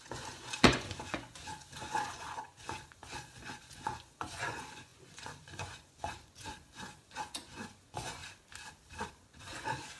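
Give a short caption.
Wooden spatula stirring roasted soybeans through sizzling brown-sugar syrup in a saucepan: quick, irregular scraping and clicking of beans and spatula against the pan.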